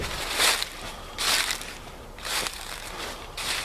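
Footsteps crunching through dry fallen leaves, four slow steps about a second apart.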